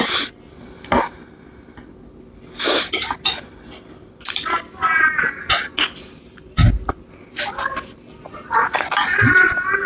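Close mouth sounds of a person eating cheese fries: chewing and smacking, broken by a few sharp clicks, one about half a second in and one about five and a half seconds in, and a low thump about a second later.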